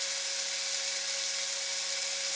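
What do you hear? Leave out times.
Electric power sanding tool running steadily against wood: a steady motor whine over the hiss of abrasive on the carving, its pitch shifting slightly a couple of times.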